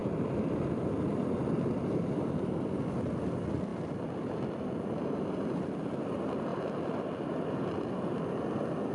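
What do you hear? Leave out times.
Korean launch vehicle's 75-tonne-class kerosene and liquid-oxygen rocket engine firing on its test stand, a loud, steady roar that has just begun at ignition and holds without a break.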